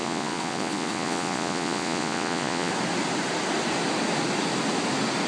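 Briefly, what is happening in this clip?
Steady wash of ocean surf breaking on a beach, an even hiss with no engine note.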